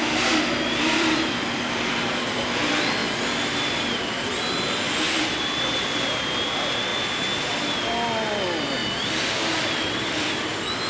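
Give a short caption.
Electric motor and propeller of an indoor radio-controlled model Yak plane whining, the pitch wavering up and down as the throttle changes, over a steady low hum.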